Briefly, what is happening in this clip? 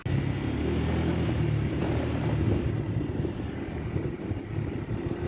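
Motor vehicle travelling along a street: steady road and wind noise.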